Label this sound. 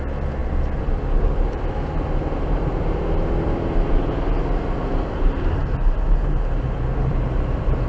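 car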